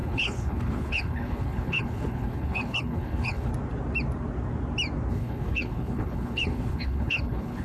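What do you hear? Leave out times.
Birds chirping: scattered short, high chirps with two quick runs of falling notes, over a steady low rumble.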